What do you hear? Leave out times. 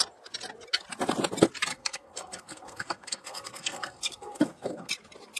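Ratchet wrench clicking in quick runs, with metal clinks, as bolts on a steel sawmill leg stand are tightened.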